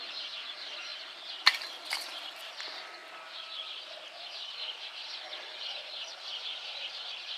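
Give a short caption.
Pieces of sawn tree branch rustling and shifting in a pile as they are handled, with a few sharp clicks of wood knocking on wood. Birds chirp faintly in the background.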